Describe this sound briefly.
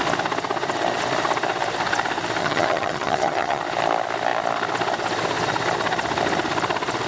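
Mil Mi-17 military transport helicopter hovering low, its rotor and turbine engines making a steady, unchanging noise.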